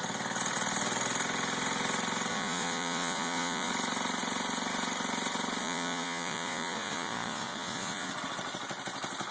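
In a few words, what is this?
small engine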